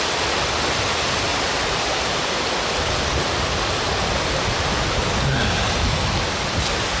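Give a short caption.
Steady rushing of running water.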